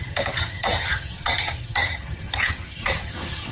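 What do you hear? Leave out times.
Metal spoon stirring a thick flour batter in a bowl.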